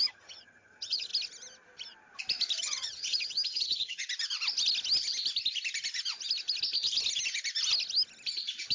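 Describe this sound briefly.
A flock of whistling ducks calling.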